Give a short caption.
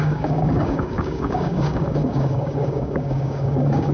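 Alpine mountain coaster sled running downhill on its steel rails.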